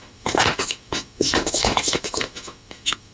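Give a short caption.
A deck of cards being shuffled by hand: faint, irregular flicks and taps as the cards slide and strike one another.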